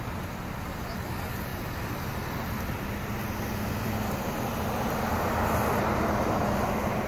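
Street traffic: a steady low engine hum with road noise that swells as a car drives past, loudest about five to six seconds in, then eases off.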